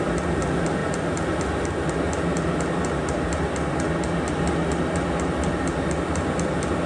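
HCALORY diesel air heater running at its maximum level: a steady rush of fan and burner noise, with the fuel dosing pump ticking evenly several times a second.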